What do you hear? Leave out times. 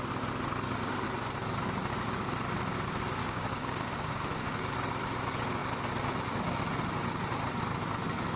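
Small boat engine running steadily, pushing a loaded river boat along.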